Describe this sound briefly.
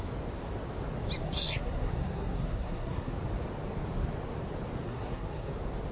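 Wind rumbling on the microphone.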